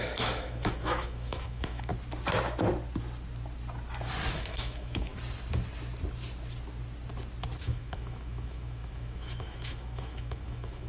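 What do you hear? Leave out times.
Handling noises.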